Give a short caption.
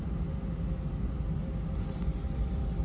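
Cabin noise inside an Airbus A319 with IAE V2500 engines, heard as a steady low rumble with a faint steady engine hum, as the airliner taxis.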